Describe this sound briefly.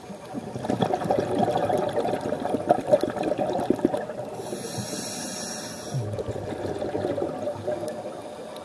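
Scuba diver breathing through a regulator underwater: a short hiss on each inhale.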